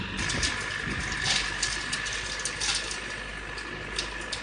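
JCB 3DX backhoe loader's diesel engine running under load, with a steady high whine, as the backhoe bucket pushes into a clump of bamboo; irregular crackling and snapping of bamboo stems and leaves over it.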